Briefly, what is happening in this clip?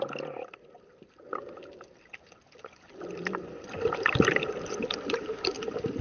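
Water splashing and sloshing around a snorkeller's camera at the surface.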